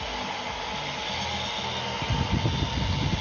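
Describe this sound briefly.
Homemade cultivator driven by an electric angle grinder, running steadily under load: the grinder motor whines at a constant pitch while the tines churn through soil.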